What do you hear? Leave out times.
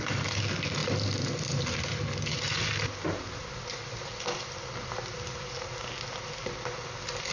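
Slices of Spam sizzling in hot oil in a pan.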